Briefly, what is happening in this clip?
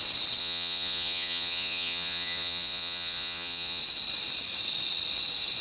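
Outdoor ambience of insects droning in steady high tones.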